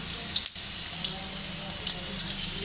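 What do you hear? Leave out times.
Whole garlic cloves sizzling in hot mustard oil in an iron kadhai, a steady hiss with scattered crackles and pops as the garlic browns.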